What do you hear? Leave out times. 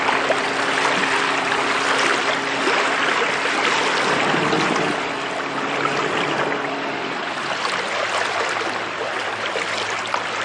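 Steady rush of creek water.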